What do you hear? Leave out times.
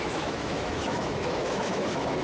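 East Rail Line electric multiple-unit train passing close by over the points, its wheels clattering across the crossover with a faint wheel squeal.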